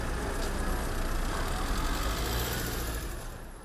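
Street traffic: cars passing with a steady low hum that fades away near the end.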